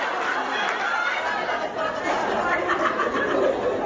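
Audience laughing and chattering over one another in a steady din of many voices: a crowd's reaction to a joke.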